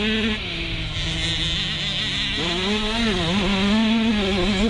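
Motocross bike engine heard from the rider's helmet, easing off about half a second in and running at a lower, steady pitch, then revving up again around two and a half seconds in and rising and falling with the throttle, with wind rushing over the microphone.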